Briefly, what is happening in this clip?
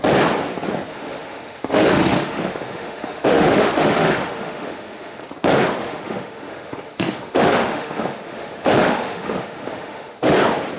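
Argento Hikaru 36-shot 25 mm fireworks cake firing in a steady sequence.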